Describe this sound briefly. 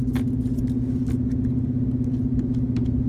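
A steady low hum throughout, with a few faint soft scrapes and ticks of a glue stick being rubbed over paper.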